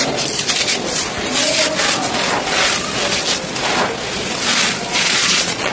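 Dry, gritty red dirt crunching and rustling as bare hands crumble it and scrape it across a slab, in irregular gritty bursts that are densest a little past halfway.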